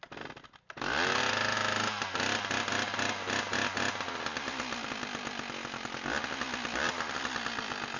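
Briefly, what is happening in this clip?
Stihl 056AV 81cc two-stroke chainsaw started from cold.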